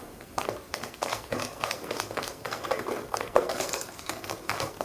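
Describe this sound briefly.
Wire whisk beating wet chocolate brownie batter in a stainless steel bowl: a quick, uneven run of clicks and scrapes as the wires strike the metal.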